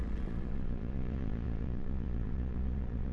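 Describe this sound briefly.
JCB 3CX backhoe loader's diesel engine running steadily at an even speed.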